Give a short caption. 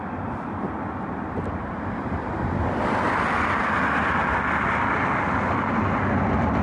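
Road traffic passing below.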